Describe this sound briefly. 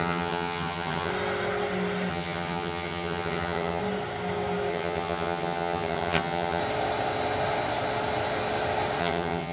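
Riccar Vibrance Classic upright vacuum cleaner running steadily as it is pushed back and forth over carpet, the sound swelling and easing with each stroke.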